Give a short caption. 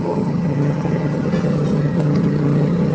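Trail motorcycle engine heard from the rider's seat, its pitch rising and falling over and over as it revs up and eases off at low speed behind traffic.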